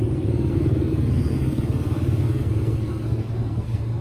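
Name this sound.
engine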